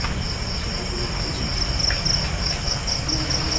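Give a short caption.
Crickets chirping at night.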